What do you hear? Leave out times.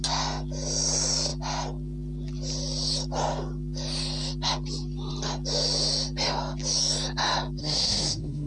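A woman's breath drawn in and pushed out through the mouth in a long run of short, hissing gasps, with a couple of sharp clicks early on.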